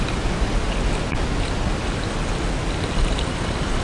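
Cast net being hauled in through shallow water: faint water sounds, with one sharp click just over a second in.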